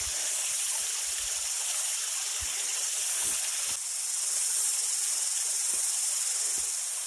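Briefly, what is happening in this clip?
Small waterfall splashing into a rock pool.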